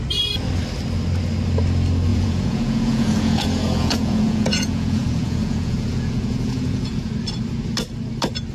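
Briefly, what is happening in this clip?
Knife chopping a catla fish into pieces: sharp knocks and clinks of the blade at irregular intervals.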